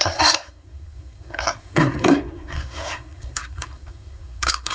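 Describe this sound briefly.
Plastic toy vehicles being handled: bursts of clicks, knocks and rattles of small plastic bodies and wheels, with short quiet gaps.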